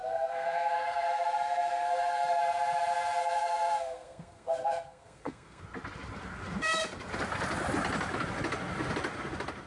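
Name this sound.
steam whistle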